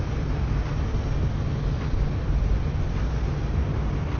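Boeing 747-8's four GEnx turbofan engines, a steady jet noise with a deep rumble underneath, as the airliner rolls along the runway.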